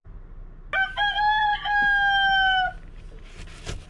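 A rooster crowing once: a few short clipped notes, then one long held note that sinks slightly in pitch and stops about three seconds in. Soft rustling follows near the end, over a low steady background hiss.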